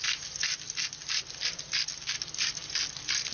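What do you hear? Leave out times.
Salt being dispensed over a roast on the grill.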